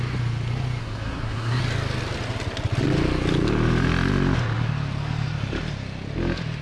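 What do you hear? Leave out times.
KTM 690 single-cylinder motorcycle engine running.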